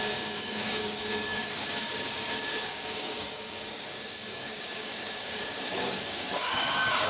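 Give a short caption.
DMG DMU 100 monoBLOCK 5-axis machining centre running: a steady mechanical hum and hiss with a constant high whine.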